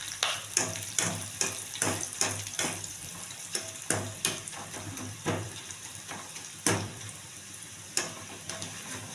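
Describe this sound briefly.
Peanuts, roasted gram, coconut slices and freshly added curry leaves frying in hot oil in a kadai: a steady sizzle with irregular sharp pops and crackles, and a utensil stirring in the pan now and then.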